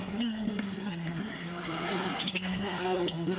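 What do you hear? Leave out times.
Rally2 car's turbocharged four-cylinder engine at high revs, its pitch dropping and rising as the car lifts and accelerates through the bends, with several sharp cracks.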